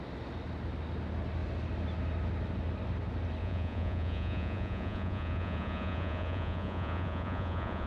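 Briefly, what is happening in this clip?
DB class 218 diesel-hydraulic locomotive hauling a passenger train past. Its engine's steady low drone builds first.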